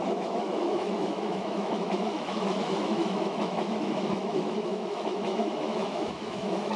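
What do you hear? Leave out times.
Nose Electric Railway 6000-series electric train running past at close range as it pulls into the station, with steady wheel-on-rail noise throughout.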